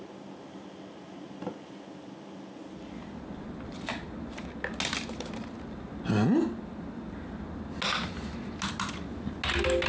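Scattered clicks and knocks of a smartphone being handled, then key clicks of typing on a computer keyboard near the end. A short rising sound a little past halfway is the loudest event.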